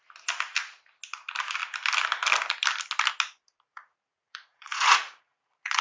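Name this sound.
plastic wrap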